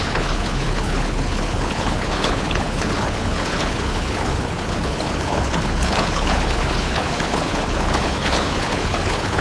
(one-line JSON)
{"title": "stromboli, ginostra - rain and wind", "date": "2009-11-05 11:28:00", "description": "rainy day, aggressive sirocco winds tortouring nerves", "latitude": "38.79", "longitude": "15.19", "altitude": "94", "timezone": "Europe/Rome"}